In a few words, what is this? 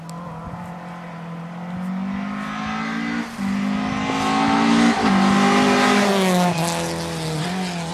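rally car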